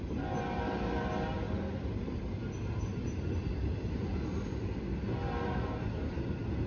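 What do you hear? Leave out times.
Intermodal freight train rolling past a grade crossing: a steady rumble of wheels and cars on the rails.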